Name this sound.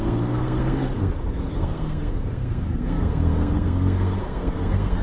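motorcycle engine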